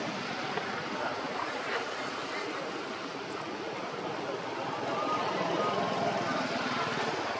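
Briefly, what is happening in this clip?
Outdoor background noise.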